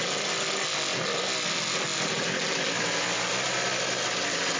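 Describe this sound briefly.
Small modified four-stroke 120cc underbone motorcycle engines running at the drag-race start line, their pitch rising and falling as the throttles are blipped.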